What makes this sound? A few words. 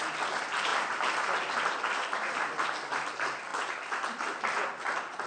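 applause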